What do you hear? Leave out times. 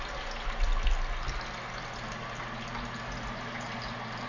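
Wort running steadily from the recirculation hose into a homebrew mash tun, a continuous trickling, pouring stream.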